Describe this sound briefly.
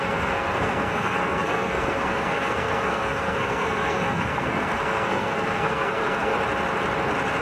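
Concrete pump with mixer running steadily.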